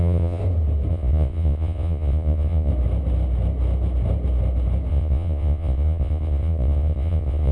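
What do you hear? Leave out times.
BMW E90 Super2000 race car's engine idling, heard from inside the cabin.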